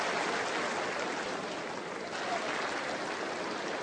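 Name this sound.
crowd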